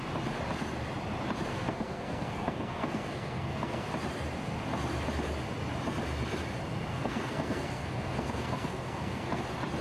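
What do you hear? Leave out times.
Long container freight train passing through: loaded container flatcars rolling by with a steady rush and a repeated clickety-clack of wheels over the rail joints.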